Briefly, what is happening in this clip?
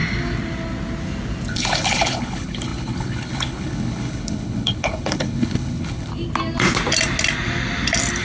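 Hibar 4F2C piston filling machine dispensing water from its nozzle into a glass beaker.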